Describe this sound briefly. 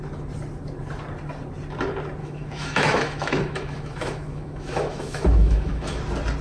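Unpacking a stoneware tray by hand from its white paper packaging: rustling and scattered knocks.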